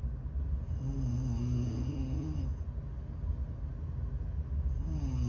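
A woman snoring in her sleep: one drawn-out snore with a wavering pitch about half a second in, and a second one starting near the end, over a steady low rumble.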